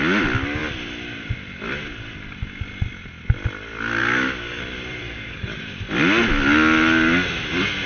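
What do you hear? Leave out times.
Dirt bike engine revving up and down again and again as the rider works the throttle and gears, heard from a helmet-mounted camera, with frequent knocks and clatter from the bike over the track's bumps.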